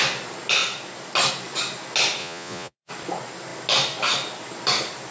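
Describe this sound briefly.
A spoon clinking against a stainless steel pot on the hob.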